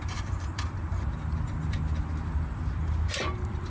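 A new brake rotor being slid over the wheel studs onto the hub, with light clicks and then one sharp metallic clank with a brief ring a little past three seconds in as it goes into place. A steady low rumble runs underneath.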